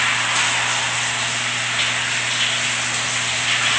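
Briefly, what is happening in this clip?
Shower spray running onto a person's head and body in a small tiled bathroom: a steady hiss of falling water that swells and changes as it splashes over hair, face and hands.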